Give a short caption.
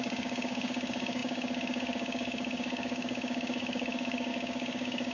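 Elgi 5 hp two-cylinder reciprocating air compressor and its electric motor running steadily, the pump pulsing in a rapid, even rhythm as it pumps air into the tank.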